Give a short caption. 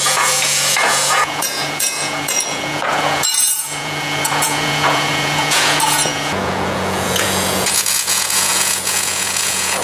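Metal parts clinking and knocking against each other over a steady electrical hum.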